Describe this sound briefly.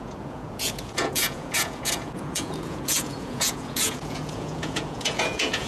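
Screwdriver working the mounting screws of an air-conditioning outdoor unit's fan motor.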